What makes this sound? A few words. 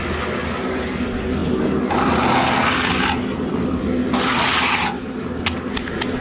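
concrete float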